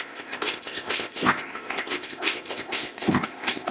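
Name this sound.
stationary engine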